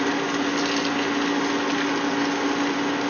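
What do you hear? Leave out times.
Egg omelette frying in oil in a metal karahi on an induction cooktop: a steady sizzle over the cooktop's constant hum, with a metal spoon scraping the pan now and then.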